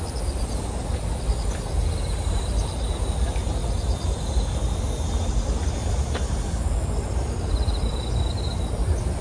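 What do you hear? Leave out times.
Outdoor ambience of insects chirring in a steady high-pitched drone, with short chirps repeating in rows and a low rumble of wind on the microphone underneath.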